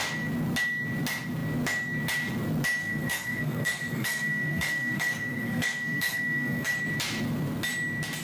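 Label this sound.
hammer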